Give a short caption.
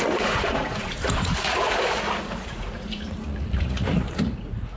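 A hooked sheepshead thrashing and splashing at the surface beside a kayak.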